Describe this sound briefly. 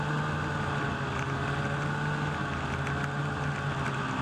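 Snowmobile engine running steadily at trail speed, its pitch rising and falling a little several times as the throttle eases and opens.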